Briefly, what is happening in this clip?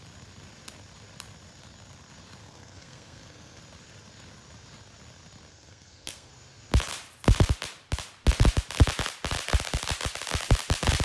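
Keystone Road Rage fountain firework spraying sparks with a steady hiss.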